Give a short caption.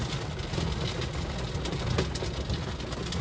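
Heavy rain on a car's windshield and body, heard from inside the car over the low rumble of the car on a wet road.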